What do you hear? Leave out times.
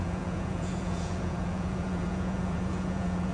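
The car ferry Himeshima Maru's engines run as it comes alongside the berth, a low steady rumble.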